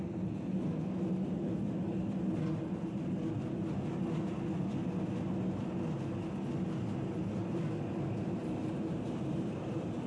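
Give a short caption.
Plastic recycling extruder line running steadily: its motor and drive give a loud, even machine hum of a few steady low pitches while it pushes plastic strands out of the die.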